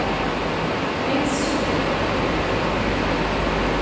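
Steady room noise, an even hiss with a low hum underneath, in a pause between spoken sentences, with a brief high hiss about one and a half seconds in.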